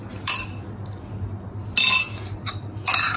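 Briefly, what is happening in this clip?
A steel spoon clinks and taps against a ceramic bowl while stirring syrup-coated cubes of watermelon rind, with irregular sharp clinks that ring briefly, about fifteen in all. A faint steady low hum runs underneath.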